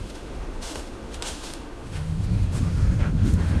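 Wind buffeting the microphone: a low rumble that grows stronger about halfway through, with a few faint crackles.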